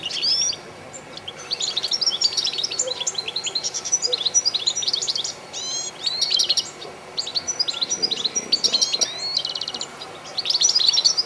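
European goldfinches twittering and singing: quick, liquid, tinkling phrases with buzzy trills, coming in bursts with short pauses.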